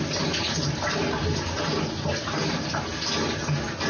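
Shower running behind a drawn curtain, a steady spray of water falling into a bathtub.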